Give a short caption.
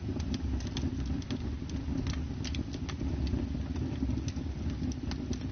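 Wood fire burning in a brick fireplace: frequent sharp crackles and pops from the burning logs, irregularly spaced, over a steady low rumble.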